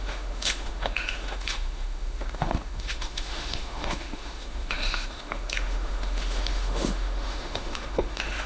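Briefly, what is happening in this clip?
Close-miked person eating soft cream-covered cake: wet chewing and mouth sounds with frequent small clicks, over a steady low hum.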